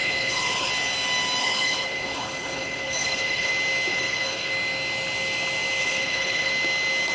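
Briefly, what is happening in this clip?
SawStop table saw running with a steady whine, cutting shallow stepped grooves into the sides of a small white oak panel block held in a toggle-clamp jig.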